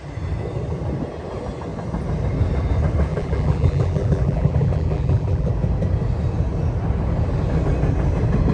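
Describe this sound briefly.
Double-stack container train of well cars rolling past, with a steady rumble and clatter of steel wheels on the rails.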